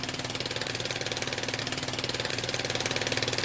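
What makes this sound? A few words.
boat engine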